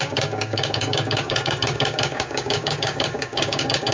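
Electric oil-feed pump running, making a rapid, even ticking over a low hum as it pumps waste oil into the stove.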